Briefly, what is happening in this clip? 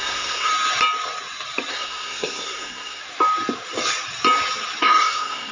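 Cubed ridge gourd and potato frying in oil in a metal kadai, sizzling, while a spatula stirs and scrapes the pan.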